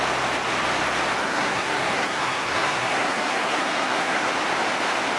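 Muddy floodwater of a small stream in spate after a night thunderstorm, rushing and churning in a loud, steady rush.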